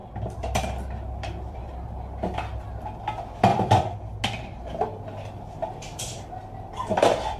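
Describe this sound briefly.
Metal clinking and rattling as a desktop computer power supply is taken apart: the steel case, the screwdriver and loose screws knock against each other and the bench.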